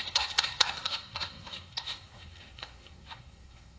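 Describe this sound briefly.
A ratchet wrench clicking in quick, irregular runs as the oil drain plug is backed out of the oil pan.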